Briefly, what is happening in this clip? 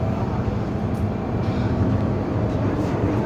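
Hong Kong MTR M-Train electric multiple unit heard from inside the car, running with a steady rumble and hum from its wheels and motors.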